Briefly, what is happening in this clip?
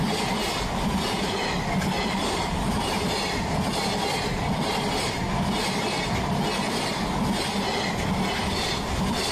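Level-crossing warning bell ringing steadily.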